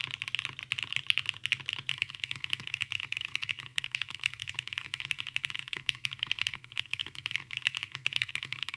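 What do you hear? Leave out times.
Fast touch typing, about 138 words a minute, on a 60% mechanical keyboard with lubed Cherry MX Black (retooled) linear switches on an aluminium half-plate and PBT keycaps: a dense, continuous stream of keystrokes.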